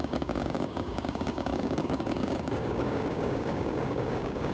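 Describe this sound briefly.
Aerial fireworks display.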